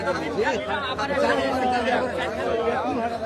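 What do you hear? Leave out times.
Several people talking at once in overlapping, indistinct market chatter.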